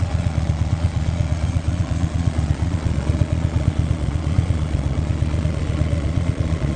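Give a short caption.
Harley-Davidson Electra Glide Ultra Classic's air-cooled Twin Cam 103 V-twin idling steadily through an aftermarket exhaust, a loud, even low pulse with no revving.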